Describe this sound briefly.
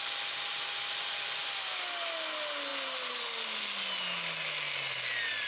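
A 2.2 kW angle grinder running freely at full speed with a steady high whine while a hand tachometer is pressed to its spindle to read its speed.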